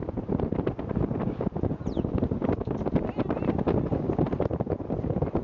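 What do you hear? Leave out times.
Wind buffeting the camera's microphone: continuous low, gusty noise with many brief pops.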